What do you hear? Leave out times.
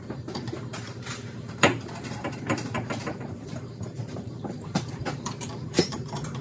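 Hand tools and bolts clicking and clinking against a tractor's steel frame in scattered, irregular strokes, with a few sharper clanks, over a faint steady hum.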